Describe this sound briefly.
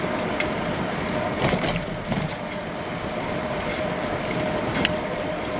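Bicycle riding: a steady rolling noise with a faint continuous hum, and scattered small clicks and rattles.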